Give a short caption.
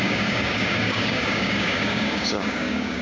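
A steady low hum of kitchen background noise.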